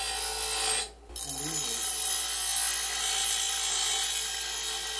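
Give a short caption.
Porter-Cable bench grinder wheel grinding the edge of a dull steel lawn mower blade: a harsh, continuous grinding.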